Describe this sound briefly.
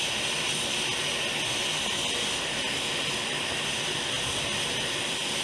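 Hot air rework station blowing a steady hiss of hot air to reflow a chip on a circuit board.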